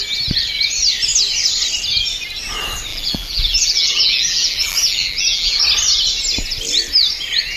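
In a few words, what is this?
birds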